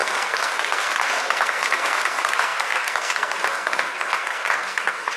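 Audience applauding: many hands clapping in a dense, steady patter that tails off near the end.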